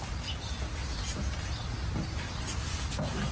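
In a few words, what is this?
knife chopping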